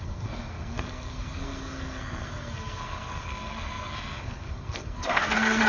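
Small RC speed boat's electric motors whining faintly as it runs on the water, the pitch wavering with the throttle. The sound grows louder near the end as the boat comes close.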